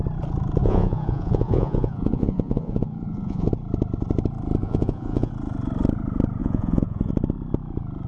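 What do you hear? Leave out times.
Trials motorcycle engine running at low revs, surging again and again as the clutch is let out in small bursts to hop the front wheel around, with clattering from the bike.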